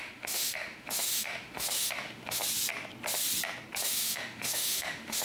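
Fine-mist pump spray bottle of makeup setting spray being pumped at the face over and over: a quick hiss of mist about twice a second, each starting with a click of the pump, around eleven sprays in all.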